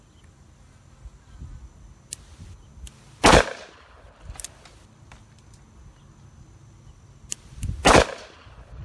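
Two shots from a Smith & Wesson Model 65 revolver with an unported 3-inch barrel, firing .357 Magnum factory rounds, about four and a half seconds apart, each followed by a short echo. A few faint sharp clicks come between and after them.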